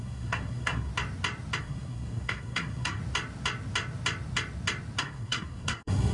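Short metallic clicks with a brief ring, made by a hand tool working on the cooling tower fan's hub. A few come irregularly at first, then a steady run of about three a second. Near the end they cut off suddenly to a louder, steady low rumble.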